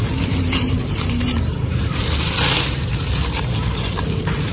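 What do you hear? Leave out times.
Rustling and scraping of discarded chillies being gathered up by hand, with a few short sharper knocks among them, over a low steady hum.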